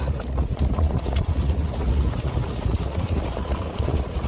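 Wind buffeting a phone's microphone outdoors: an uneven, gusting low rumble, with a few faint clicks.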